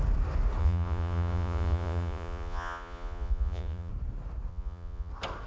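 A steady low rumble, like wind or distant traffic, with one short, harsh bird call about two and a half seconds in and two sharp clicks later on.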